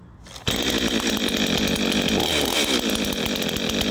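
62cc two-stroke chainsaw fitted with an adjustable muffler exit, starting suddenly about two-thirds of a second in and then running loud and steady.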